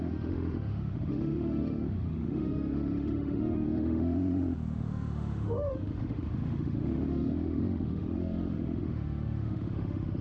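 Motorcycle engine running steadily under way. The engine note drops about four and a half seconds in, and a short rising-and-falling chirp follows a second later.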